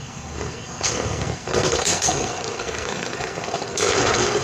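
Two Beyblade spinning tops whirring as they grind across the plastic stadium floor, with a few sharp clacks as they knock together about two seconds in and a louder clash about four seconds in.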